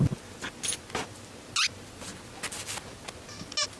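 Squeaky dog toys giving two short high squeaks about two seconds apart, among light rustling and a soft thump near the start as the toys are handled and sorted.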